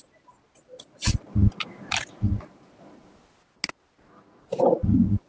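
Computer mouse clicking several times in separate single clicks, some with a dull knock, and a short cluster of low thuds about four and a half seconds in.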